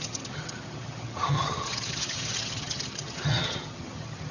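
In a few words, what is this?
gasping breath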